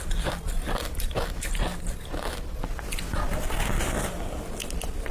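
Close-up crunching of teeth biting and chewing a ball of frozen shaved ice, with repeated sharp crackles and crunches.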